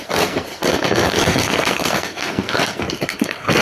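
Crinkling of a large potato chip bag being picked up and handled, an irregular crackle starting about a second in and going on to the end.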